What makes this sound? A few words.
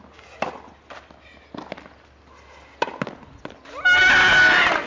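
tennis ball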